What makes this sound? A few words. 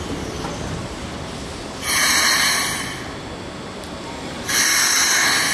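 air brakes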